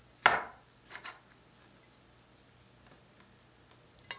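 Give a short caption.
Metal dough scraper cutting down through a log of rolled bread dough.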